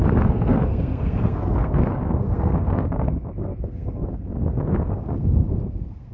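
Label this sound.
wind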